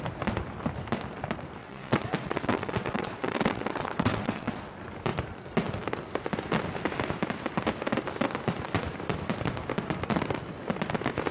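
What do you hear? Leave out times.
Aerial fireworks display: a dense, continuous barrage of shell bursts, booms and crackling, with many sharp bangs overlapping.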